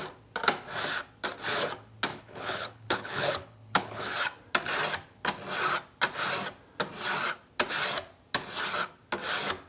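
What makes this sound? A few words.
file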